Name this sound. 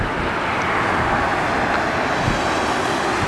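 jet airliner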